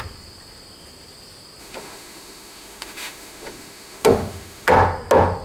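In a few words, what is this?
hammer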